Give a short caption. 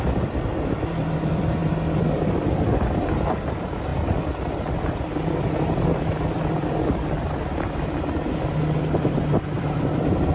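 Engine of an off-road vehicle running on board as it rides a dirt track, its tone steadying and dropping away in stretches, with wind buffeting the microphone.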